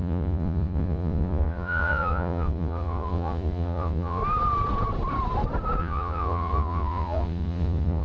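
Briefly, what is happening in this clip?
Small motorcycle riding down a rough gravel road: a heavy, steady rumble of wind buffeting the microphone, tyres on gravel and engine. Over it a thin, wavering higher tone rises and falls several times, coming and going.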